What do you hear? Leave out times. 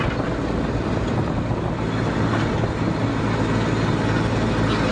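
Tractor's diesel engine running steadily as it drives along a road, heard close from the driver's seat, with a low engine hum under a haze of wind and road noise.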